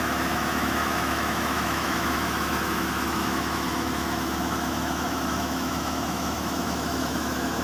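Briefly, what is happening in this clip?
A New Holland 480 tractor running steadily under load, belt-driving a grain thresher, with the engine and the thresher's spinning drum and pulleys blending into one continuous machine noise.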